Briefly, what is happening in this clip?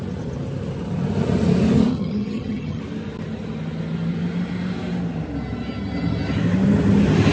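Motor vehicle engines running on the street, rising and falling in pitch.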